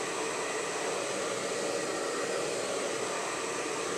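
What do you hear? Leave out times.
Handheld blow dryer running steadily, blowing air onto a canvas to dry wet acrylic paint.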